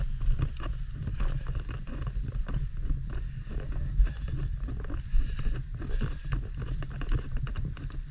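Footsteps and light knocks on a plastic floating dock, a quick irregular patter over a steady low rumble.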